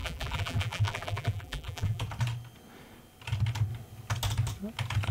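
Typing on a computer keyboard in quick bursts of key clicks, with a pause a little past halfway. A short hum of voice near the end.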